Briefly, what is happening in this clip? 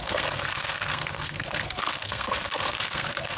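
Hands crushing and crumbling dry, gritty cement clumps over a plastic tub: a dense, continuous crunching crackle of many sharp clicks, with loose grit and powder falling into the tub.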